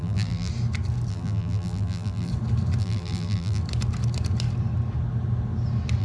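A plastic stick stirring sticky slime in a clear plastic cup, giving frequent irregular light clicks and scrapes against the cup, over a steady low hum.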